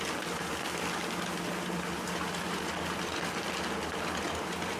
equipment used: Nagra Ares MII
National flags flapping in the wind outside the Stade Olympique
QC, Canada, June 2008